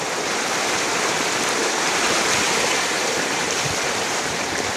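Floodwater rushing down a street in a strong current: a steady rush of water that swells slightly midway.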